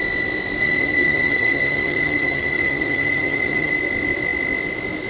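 SKT28L CNC lathe running with its door open while machining a pre-hardened 4140 steel head-stud blank: a steady high whine over a hiss of coolant spray and machine hum.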